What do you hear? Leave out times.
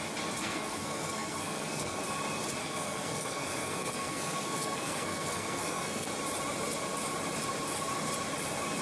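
Envelope window patching machine running: a steady mechanical hum with a thin steady whine.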